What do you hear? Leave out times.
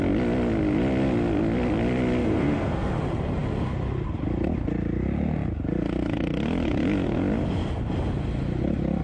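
Racing motorcycle engines running hard without a break, their pitch rising and falling again and again as they rev through the gears.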